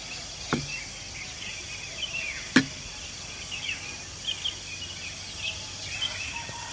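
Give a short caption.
Outdoor evening ambience: a steady high insect drone with many small bird chirps and calls, and a few short knocks.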